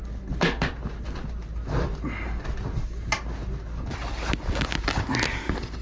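Stovepipe being handled and fitted through a yurt's canvas wall: scattered knocks and clicks of the pipe pieces, with canvas rustling between them.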